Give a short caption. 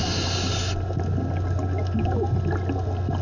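Scuba diver breathing through a regulator underwater.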